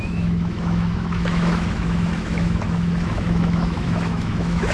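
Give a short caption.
Seaside ambience: a steady low hum under wind on the microphone and a light wash of surf.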